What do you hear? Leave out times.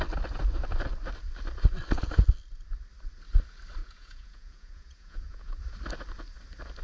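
Water splashing and sloshing as a hooked redfish thrashes at the surface beside a kayak, with a steady low wind rumble on the microphone.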